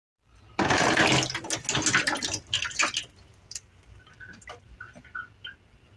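Thick marinara sauce poured from a pot into a large aluminium foil pan: a loud wet rush for a couple of seconds starting about half a second in, then quieter plops and drips as the last of it slides out.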